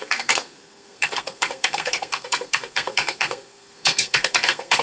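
Typing on a computer keyboard: rapid keystrokes in three runs separated by two short pauses.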